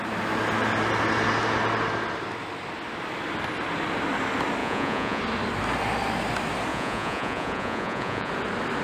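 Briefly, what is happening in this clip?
Steam locomotive running along the tracks and passing close by, a steady noisy rush of the engine and wheels on the rails.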